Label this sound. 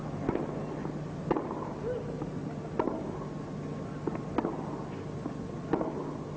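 tennis ball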